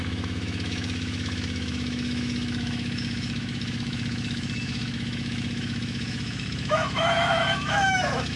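A small engine idling steadily with an even low hum. About seven seconds in, a rooster crows once, the loudest sound here.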